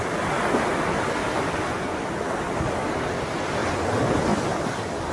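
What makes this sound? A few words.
wind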